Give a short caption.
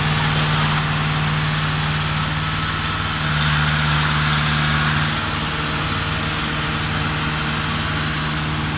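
40 hp mobile wood chipper running hard, its engine note shifting in speed a few times.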